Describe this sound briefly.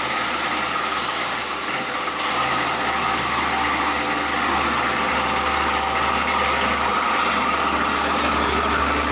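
Plastic-film agglomerator running: its motor-driven rotor spins in the steel drum and chops clean waste plastic film fed into it, a steady machine hum with a deep low drone.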